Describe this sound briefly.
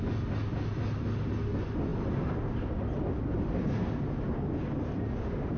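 Freight train rolling, heard from aboard one of its cars: a loud, steady rumble of wheels on rail.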